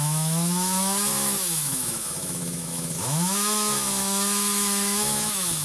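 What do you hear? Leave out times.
ECHO two-stroke chainsaw running at a fast idle, its idle set so high that the chain keeps turning.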